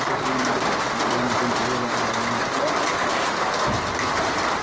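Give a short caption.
Open-air ambience of indistinct voices and general noise, with a pigeon cooing.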